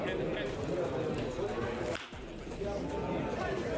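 Voices talking and calling on the field, with one sharp crack about halfway through.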